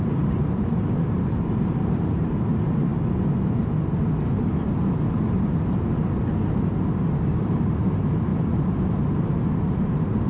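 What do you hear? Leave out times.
Steady in-cabin noise of an Airbus A350-1000 airliner at cruise altitude: a constant low rumble of air and engine noise that does not change.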